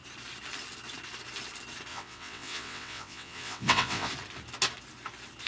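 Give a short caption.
Battery-powered Catch Me If You Can 2 cat toy running: its motor hums while the spinning wand scrapes and rustles under the fabric cover.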